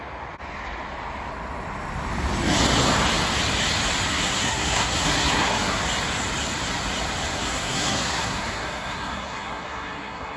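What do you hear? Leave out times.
Double TGV high-speed train, two coupled sets, passing at speed.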